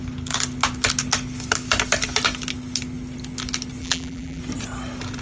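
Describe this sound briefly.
Sharp plastic clicks and snaps as the display bezel of an HP Pavilion 15-ec1008ca laptop is pried off with a plastic pry tool, its clips popping loose one after another. The clicks come irregularly.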